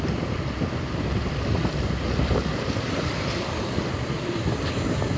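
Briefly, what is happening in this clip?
Wind noise on the microphone while cycling along a road: a steady, low rushing noise with no pause.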